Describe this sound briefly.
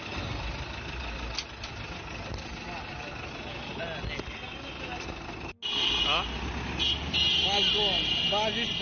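Bus and road traffic.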